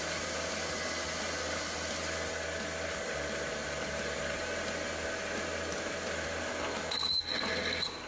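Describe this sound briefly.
Drill press running and drilling through a small metal bracket clamped in a machine vise, a steady mechanical hum throughout.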